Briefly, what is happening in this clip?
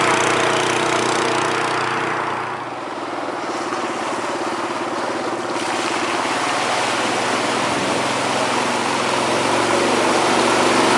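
Yamaha Grizzly 700 ATV's single-cylinder engine running.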